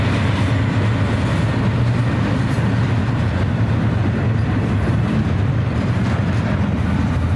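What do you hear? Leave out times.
Double-stack intermodal freight train rolling past at steady speed, its wheels and cars making a continuous low rumble.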